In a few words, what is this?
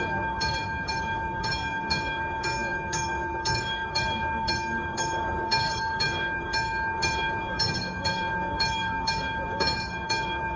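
level crossing bell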